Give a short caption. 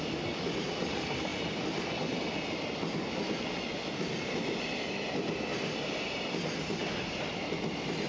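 A JR Freight EF210 electric locomotive hauling a container freight train approaches with a rising tone and passes. A long string of container wagons follows, rolling by close to the microphone with a steady, loud noise of steel wheels on rail.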